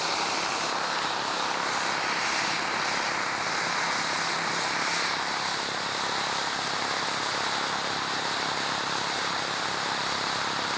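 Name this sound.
model jet engine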